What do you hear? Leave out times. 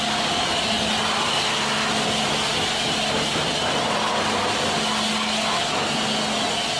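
High-pressure water jet from a pressure-washer lance hissing steadily as it blasts foam and mud off a dump truck's steel body and tyres, over a low pulsing hum.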